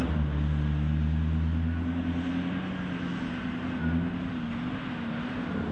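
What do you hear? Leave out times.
Heavy diesel engines of an excavator and a Hydrema 922C articulated dumper running under load, the engine note shifting up and down several times as the machines work and the dumper drives off.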